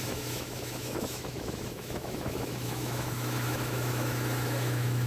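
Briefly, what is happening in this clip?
Mercury outboard motor running at speed with a steady low drone, mixed with wind on the microphone and the rush of the wake.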